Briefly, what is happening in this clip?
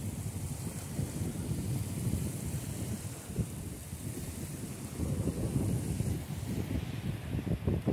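Wind buffeting the microphone in uneven gusts, over a steady hiss.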